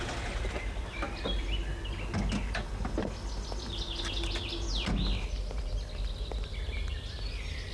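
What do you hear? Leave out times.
A car drives up and pulls to a stop, with birds chirping.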